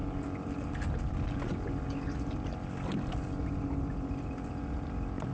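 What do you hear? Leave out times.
Boat engine idling steadily, with a few short knocks.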